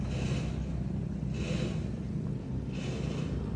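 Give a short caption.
A steady low engine-like rumble.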